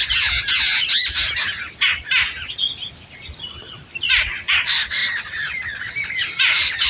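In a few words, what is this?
birds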